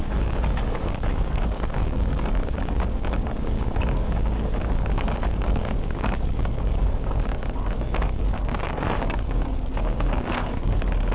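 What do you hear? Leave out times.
Off-road 4x4 driving over a rough, muddy track, heard from the vehicle itself: engine and drivetrain running under a steady, deep rumble with rattling and road noise from the rough ground.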